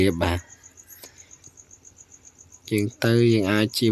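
An insect chirping in a steady high-pitched pulse, about seven pulses a second. A man's voice talks over it at the start and again from about three seconds in.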